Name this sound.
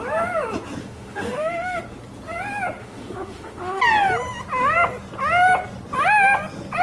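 puppy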